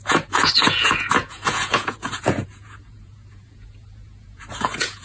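Ink dauber dabbed and rubbed repeatedly against the edge of a torn paper book page, with the paper rustling in the hands. The dabbing stops about two and a half seconds in, and a little paper handling follows near the end.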